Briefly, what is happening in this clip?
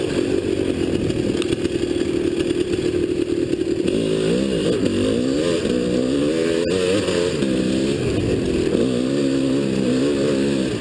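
Dirt bike engine running under load on a trail.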